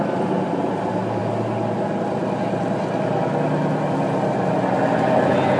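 Fishing vessel's diesel engine running as the boat manoeuvres at low speed against a strong tide. It is a steady low hum whose pitch shifts a few times, growing louder near the end as the boat draws closer.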